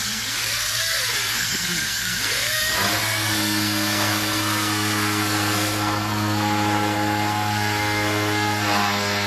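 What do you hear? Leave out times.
Hand-held air tool on a shop air hose whining.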